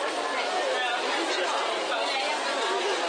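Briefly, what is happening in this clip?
Crowd of spectators chattering, many overlapping voices at an even level.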